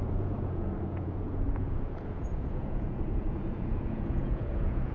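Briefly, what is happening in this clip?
A car engine running at low revs with a steady, deep note and a rumble under it.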